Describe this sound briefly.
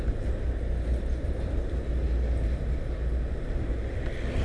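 Steady low rumble of a Yamaha motor scooter being ridden at about 35 km/h: wind on the microphone mixed with engine and tyre noise.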